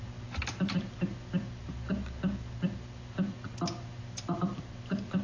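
Computer keyboard and mouse clicking: about fifteen short, irregular clicks over a low steady hum.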